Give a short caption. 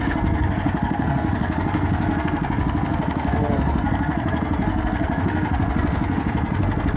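A small fishing boat's engine runs steadily under way, its fast even beat unchanging throughout.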